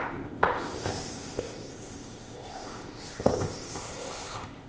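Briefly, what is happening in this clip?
Writing on a lecture-room board.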